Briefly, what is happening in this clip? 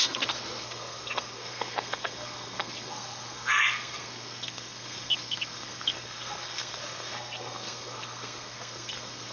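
A hen clucking a few times while her small chicks peep with short, high chirps.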